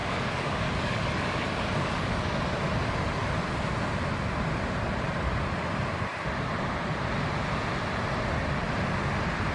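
Steady noise of ocean surf breaking, with wind on the microphone, dipping briefly about six seconds in.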